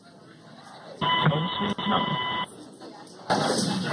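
Mission radio channel keying open: a steady beep-like tone over static for about a second and a half, cut off sharply, then the channel opens again with hiss near the end.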